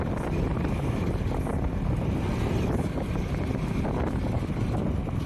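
Wind buffeting the microphone of a moving vehicle, a steady loud rush with road and engine noise underneath.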